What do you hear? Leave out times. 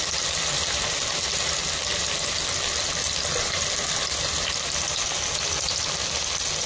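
Sliced red onions frying in hot oil in a kadai.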